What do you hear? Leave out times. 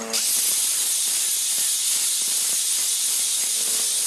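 Angle grinder disc grinding across the steel of a knife blade made from a brush-cutter blade, a steady, loud hiss.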